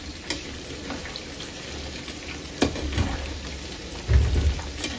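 Chicken pakoras deep-frying in hot oil with a steady sizzle, while a spatula turns them over and clicks a few times against the pan. A dull low bump is the loudest sound, a little after four seconds in.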